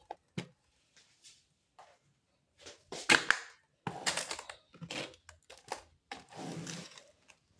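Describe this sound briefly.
Plastic food containers and plastic bags of frozen maize being shifted and packed into a freezer: irregular crinkling, scraping and knocks of plastic on plastic.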